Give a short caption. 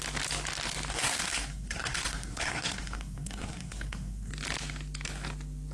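Crinkling of a plastic blind bag handled in the hands.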